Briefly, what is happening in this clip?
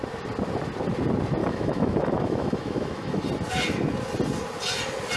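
Case 7.5L six-cylinder turbo diesel engine of a Case IH MXM130 tractor running steadily, with a continuous mechanical rattle.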